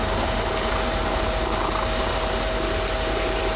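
Domestic cat purring steadily, under a faint steady electrical whine.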